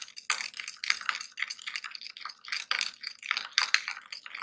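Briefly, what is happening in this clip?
Metal spoon beating cream with sugar in a bowl: rapid clicking and scraping strokes against the bowl.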